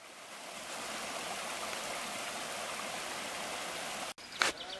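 Steady rushing of flowing water, fading in over the first second and cut off abruptly a little over four seconds in. A songbird's rapid trill starts just before the end.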